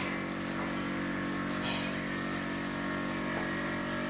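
Steady machine hum with several held tones and a low pulsing underneath, with one short tick about two seconds in.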